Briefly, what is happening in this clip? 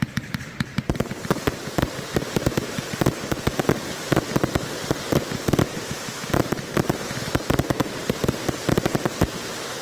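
A multi-shot consumer fireworks cake firing. It starts suddenly with a dense barrage of rapid pops over a steady hiss.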